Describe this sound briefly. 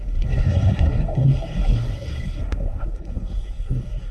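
A scuba diver breathing through a regulator underwater.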